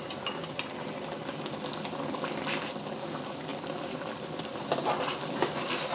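Tomato and beef stir-fry sauce bubbling in a hot pan with a steady sizzle, while beaten egg is drizzled in, with a few light clicks of a utensil against the pan.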